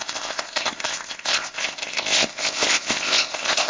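Foil wrapper of a Gold Standard soccer card pack crinkling in the hands and being torn open, with several sharp, loud crackles from about halfway through to near the end.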